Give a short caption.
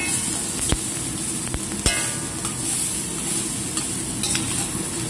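Crab pieces and green onion frying in oil in a stainless steel wok: a steady sizzle with scattered light clicks and scrapes.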